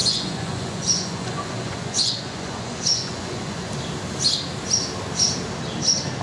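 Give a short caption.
A small bird chirping repeatedly.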